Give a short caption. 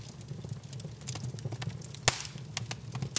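Wood fire crackling in an open fireplace: frequent irregular snaps and pops from the burning logs, over a steady low hum.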